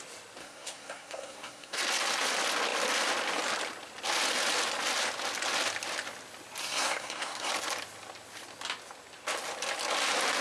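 Plastic tarp crinkling and rustling in four bursts as it is pulled and spread over roof rafters.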